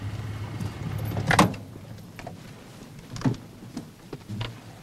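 Car engine running with a low hum that stops about one and a half seconds in, together with a loud car-door thunk. A few lighter knocks and clicks follow.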